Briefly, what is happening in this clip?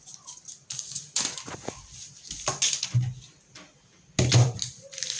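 Crinkled brown pattern paper rustling as it is handled and a ruler is laid across it, in irregular scrapes and rustles.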